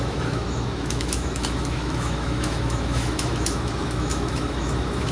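Steady low hum of lit drink vending machines running their refrigeration, with scattered light clicks and ticks throughout.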